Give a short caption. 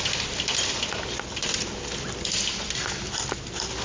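Airsoft guns firing: scattered sharp clicking pops and short rapid bursts, irregular, some louder and nearer than others.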